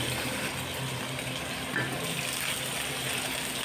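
Pork belly slices sizzling steadily as they fry in their own rendered fat in a wok: the liquid has cooked off and only oil is left. A short metallic clink comes about one and a half seconds in.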